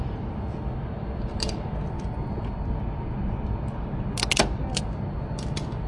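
Sharp clicks and taps of wire ends and a tool being worked into a control-panel terminal block: one about one and a half seconds in, a louder cluster about four and a half seconds in, then a few more. Under them runs a steady low rumble.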